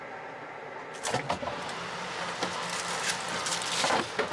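Glass jars clinking and knocking and a plastic bread bag rustling as food is pulled out of a refrigerator, over a steady low hum. There are two louder knocks, one about one and a half seconds in and one near the end.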